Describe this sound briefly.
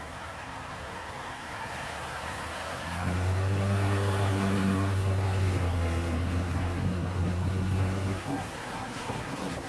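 Floodwater rushing across a road surface, a steady hiss.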